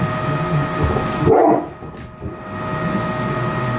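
A bullmastiff barks once, about one and a half seconds in, at a running vacuum cleaner whose steady motor hum carries on underneath.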